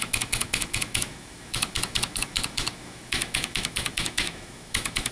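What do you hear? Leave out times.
Typing on a Leopold FC750R PD tenkeyless mechanical keyboard with Cherry MX Blue clicky switches and thick PBT keycaps.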